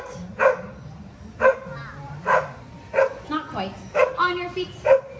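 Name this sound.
dog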